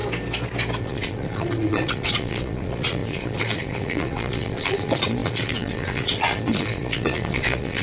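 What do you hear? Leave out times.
Table-side eating sounds of balut.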